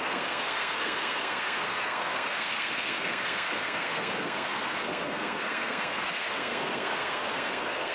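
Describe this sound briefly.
Airbus A400M's four Europrop TP400-D6 turboprop engines, with their eight-bladed propellers, running loud and steady as the aircraft rolls along the runway.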